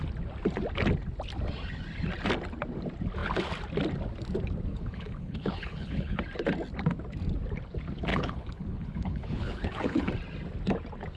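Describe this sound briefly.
Sea chop slapping irregularly against the hull of a drifting Sea-Doo GTX jetski, with wind buffeting the microphone.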